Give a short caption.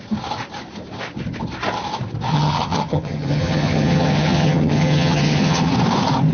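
Hand tool scraping through wet cement mortar.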